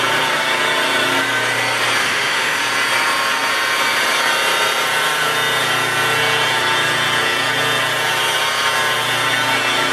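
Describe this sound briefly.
Electric buffer running steadily, its soft black foam pad spinning on car paint with swirl-mark remover, the final fine-polishing stage.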